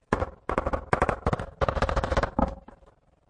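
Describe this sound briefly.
Rubber mallet tapping a ceramic wall tile to bed it into the adhesive.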